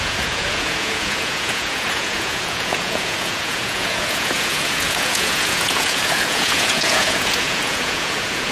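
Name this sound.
bicycle tyres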